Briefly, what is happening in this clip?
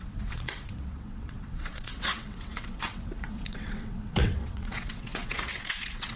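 Plastic shrink-wrap on a CD jewel case crinkling and tearing as it is slit with a knife and peeled off the case.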